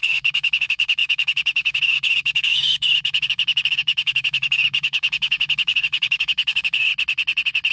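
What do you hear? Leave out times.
Kingfisher nestlings begging for food: a continuous, rapid buzzing chatter of calls.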